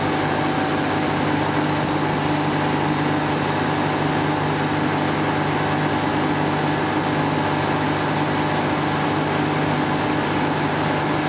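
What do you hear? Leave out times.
Tow boat's engine running steadily at speed, a constant drone with the rush of water over it.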